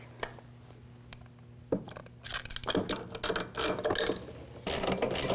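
A wrench ratcheting in quick runs of metallic clicks while tightening the bolts that hold a jack to a trailer tongue, starting about one and a half seconds in and growing busier near the end, over a faint steady hum.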